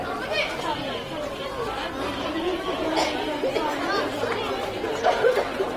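Chatter of many people talking at once, with no single voice standing out.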